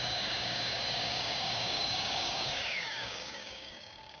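Electric compound miter saw running at full speed with a high steady whine while cutting a block of wood, then switched off a little under two and a half seconds in, the whine falling in pitch as the blade spins down.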